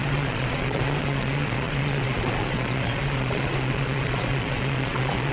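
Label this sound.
tennis ball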